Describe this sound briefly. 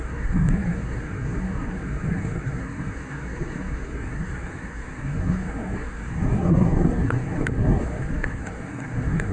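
Thunder rolling in low rumbles over a steady hiss of rain.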